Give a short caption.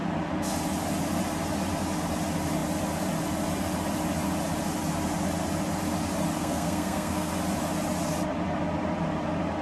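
Spray gun hissing as it lays a spray-chrome silvering coat onto a black-based bumper overrider.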